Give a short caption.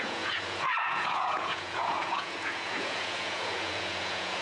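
Small terrier-type dog giving short bursts of excited whines and yips while playing ball, eager for the ball to be thrown.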